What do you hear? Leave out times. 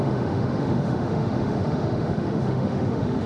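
Steady engine and airflow noise heard from inside an airliner cabin in flight, an even, low-heavy rumble with no rhythm.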